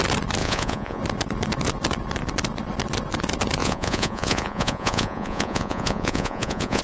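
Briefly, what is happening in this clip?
Single piston engine and propeller of a light aircraft running steadily, heard from inside the cockpit as a loud, even drone.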